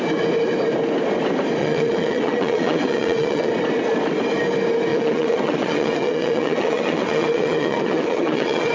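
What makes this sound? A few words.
passenger train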